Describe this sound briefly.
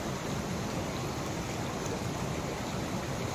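Floodwater from an overflowing lake rushing across a road in a steady, low rushing noise.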